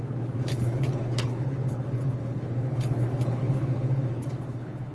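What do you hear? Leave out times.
Steady low hum of a store's glass-door drink cooler, its refrigeration compressor and fans running.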